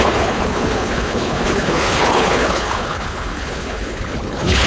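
Small sea waves breaking and washing up a shingle beach, the hiss swelling at the start, again around one and a half seconds in, and near the end.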